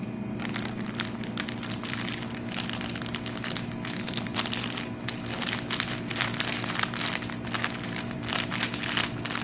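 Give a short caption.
Plastic sachet of instant soup mix crinkling as it is squeezed and shaken to empty its powder into a bowl.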